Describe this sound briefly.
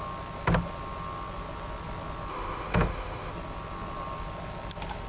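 Computer mouse clicks.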